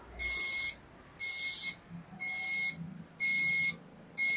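Epson LQ-2190 dot-matrix printer sounding its error alarm at power-on: five loud, even beeps, each about half a second long, about one a second. The print head does not move at all, a fault that can come from a head or paper sensor, a jammed mechanism or carriage, a broken head cable, or a stuck carriage or paper-feed motor.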